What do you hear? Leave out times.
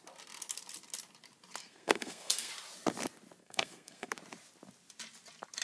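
Plastic Lego bricks clicking and rattling as hands handle a Lego Dino tank model and pull its inner compartment out.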